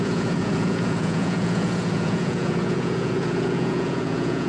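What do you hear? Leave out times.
Massey Ferguson 5440 tractor's diesel engine running steadily while ploughing.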